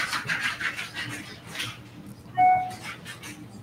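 A single short computer notification chime, one pitched ping about two and a half seconds in, coming as a new notification arrives. Before it, faint scattered clicks and rustling.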